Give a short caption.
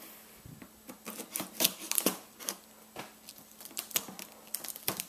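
Scissors cutting through the packing tape on a cardboard box, with fingers picking and scraping at the tape and cardboard: an irregular run of sharp snips and clicks.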